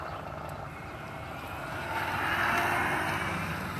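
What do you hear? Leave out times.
Electrically converted 1977 Peugeot 103 moped, its 48-volt 1800-watt motor driving through a 2.5-inch pulley, running as it is ridden along the street.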